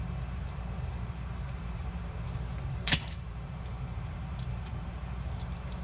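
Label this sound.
hand tools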